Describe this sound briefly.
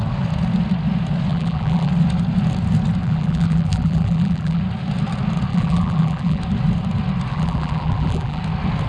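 Wind rushing over the microphone of a camera riding along on a moving road bike, a steady low rumble mixed with tyre noise on the asphalt.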